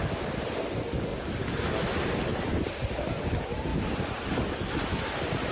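Wind gusting on the phone's microphone over the steady wash of small sea waves at the shoreline.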